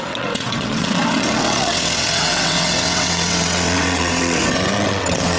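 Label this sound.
fire pump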